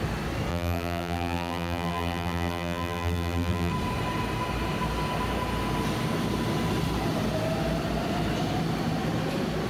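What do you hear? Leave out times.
A New York City Subway R188 7 train pulls out of an underground station, over a heavy rumble of cars and wheels.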